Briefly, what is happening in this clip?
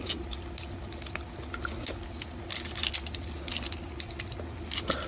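Plastic clicks and snaps of a Transformers Siege Chromia action figure's joints and panels being moved by hand during its transformation. The clicks come irregularly throughout.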